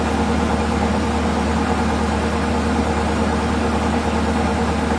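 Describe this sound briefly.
Bosch Serie 8 front-loading washing machine spinning its drum at high speed on the final spin, a steady, even hum with a constant motor whine.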